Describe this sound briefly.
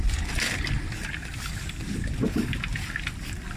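Wind rumbling on the microphone aboard a small boat at sea, with scattered clicks and knocks from handling.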